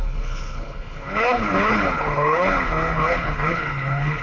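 Snowmobile engine revving as the throttle is worked on and off through deep powder; from about a second in its pitch swings up and down again and again, roughly two to three times a second.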